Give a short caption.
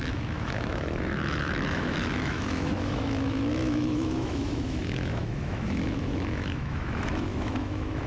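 Motocross dirt bike engine running hard on the track, its pitch rising and falling over and over as the rider accelerates and shifts.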